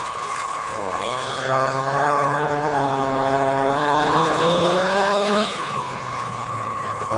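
HPI Baja 5B 1/5-scale RC buggy's small two-stroke petrol engine revving under throttle. It drops off about a second in, climbs back and holds high revs for several seconds, falls back about five and a half seconds in, then is blipped up and down a few times near the end.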